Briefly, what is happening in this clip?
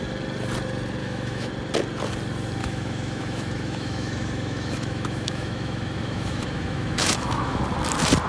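Steady low background hum with occasional scuffs and clicks of heavy-soled boots on gritty asphalt.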